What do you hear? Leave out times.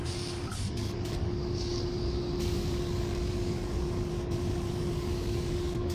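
Compressed-air gravity-feed paint spray gun hissing in bursts as the trigger is pulled and released, over a steady drone with a constant pitched tone.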